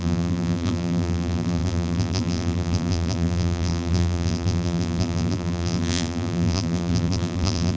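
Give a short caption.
Fountain pen nib scratching faintly across paper in many short strokes with brief pauses, handwriting character by character.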